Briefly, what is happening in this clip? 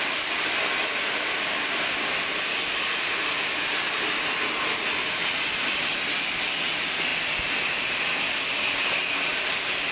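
Abrasive blasting of steel girders: compressed air and grit hissing steadily from the blast nozzle.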